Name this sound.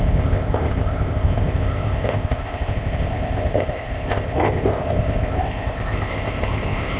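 motorcycle engine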